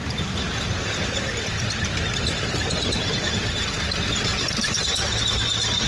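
Ride-on miniature railway train running along its track: a steady low rumble with scattered clicks.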